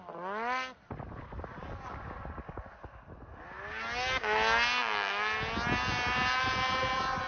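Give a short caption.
Two-stroke snowmobile engines revving hard.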